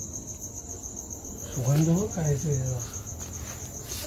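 Crickets chirping in a steady, high, evenly pulsing trill. A person's voice speaks briefly about two seconds in.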